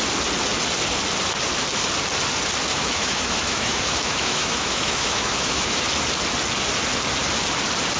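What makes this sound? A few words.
rain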